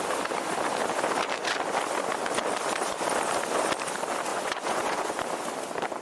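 Wind rushing over a car-mounted microphone while the car drives along, mixed with road and tyre noise. The noise is steady, with many small crackles through it.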